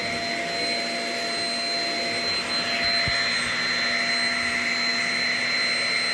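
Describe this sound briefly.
Shark Rocket self-cleaning stick vacuum running with a steady motor whine.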